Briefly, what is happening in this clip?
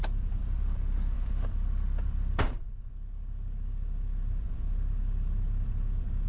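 Toyota Land Cruiser 70's 1HZ straight-six diesel running steadily while driving on a dirt road.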